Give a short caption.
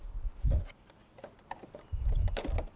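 Plastic engine-bay trim covers being unclipped and lifted off by their tabs: scattered sharp plastic clicks and knocks.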